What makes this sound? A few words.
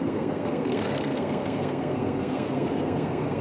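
car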